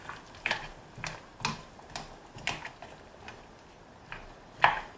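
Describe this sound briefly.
A utensil knocking and scraping against a metal pan while chunks of potato and carrot are added and stirred into a thick stew: irregular clinks and scrapes.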